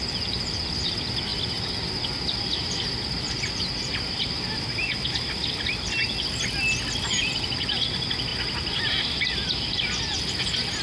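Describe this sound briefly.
Bush ambience: a steady high-pitched insect drone with many small birds chirping and twittering over it.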